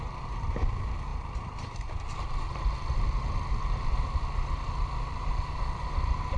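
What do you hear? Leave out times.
Motorcycle engine running at a steady speed while riding, its even whine holding pitch, under a heavy rumble of wind buffeting the action-camera microphone.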